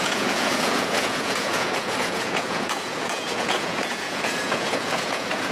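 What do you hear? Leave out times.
Freight train passing close by, its boxcars and open-top hopper cars rattling and its wheels clicking over the rail joints in a fast, uneven run.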